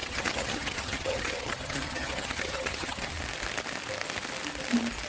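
Light rain pattering steadily on leaves and grass, as a dense, even stream of fine ticks.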